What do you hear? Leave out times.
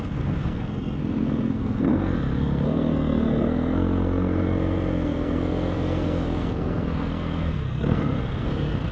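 Dirt bike engine heard close up from the bike being ridden, its pitch rising and falling again and again as the throttle is opened and closed while riding over sand.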